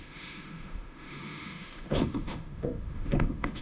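Mostly quiet, then a few faint clicks and short knocks in the second half.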